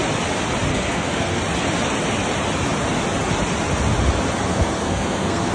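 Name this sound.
waterfall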